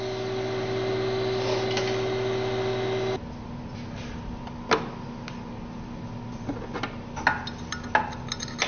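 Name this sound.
TIG welder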